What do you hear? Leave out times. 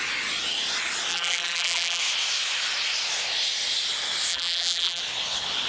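Steam locomotive 60163 Tornado, a three-cylinder A1 Pacific, working hard past at speed with an eleven-coach train.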